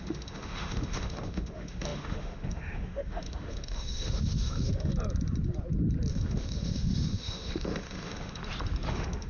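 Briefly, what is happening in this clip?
Spinning fishing reel being cranked with fine clicking as a hooked trout is played on a bent rod, over a steady low wind rumble on the microphone.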